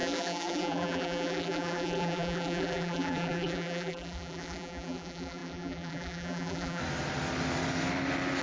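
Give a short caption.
Several off-road motorcycle engines revving as a group of dirt bikes rides past, their pitches overlapping and rising and falling with the throttle.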